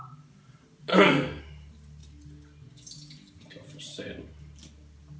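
Sparkling pét-nat wine being poured from the bottle into a wine glass, with a cough about a second in as the loudest sound.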